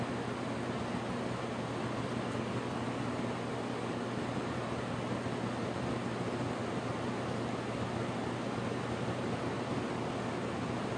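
Steady, even rushing roar of a waterfall, with a steady low hum underneath.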